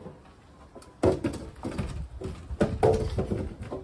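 Wooden planks knocking and clattering against each other and their supports as they are handled and laid down: one knock at the start, then a run of knocks from about a second in, the loudest two near its start and about three seconds in.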